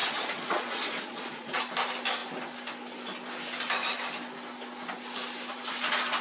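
Short bursts of rustling and light clattering from kitchen things being handled, about four times, over a faint steady hum.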